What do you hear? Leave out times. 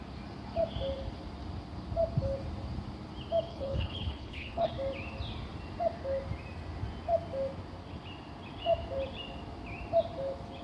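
Male common cuckoo calling its two-note "cuck-oo".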